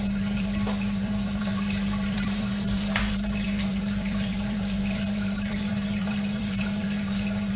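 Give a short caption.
Indesit front-loading washing machine with water running through it and a steady low machine hum, after its intermediate spin.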